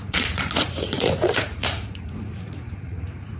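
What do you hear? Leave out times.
Candy and toy packaging being opened by hand: plastic and foil wrappers tearing and crinkling in several bursts.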